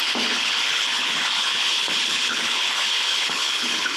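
Hot oil sizzling steadily in a wok as spice paste and small whole fruits fry, with a few light knocks of a wooden spatula against the pan.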